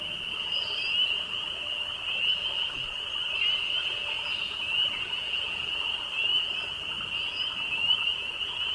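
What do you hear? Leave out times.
Spring peeper breeding chorus: many males calling at once, their short, slightly rising peeps overlapping into a continuous high-pitched band of sound.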